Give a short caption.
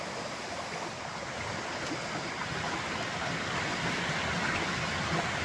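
Shallow rocky creek flowing over stones.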